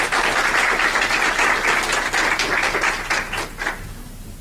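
Audience applauding, a short round of clapping that dies away about three and a half seconds in.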